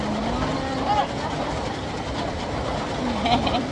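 Soft, wordless vocal sounds between a mother and her baby at play: a low hum in the first second, a short rising sound about a second in, and brief higher vocal sounds near the end, over a steady background noise.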